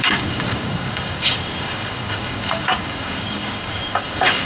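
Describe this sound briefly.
Large steel pipe wrenches clinking and knocking against a strut's retaining nut as they are set on it to loosen the nut: a few sharp, separate metal clicks.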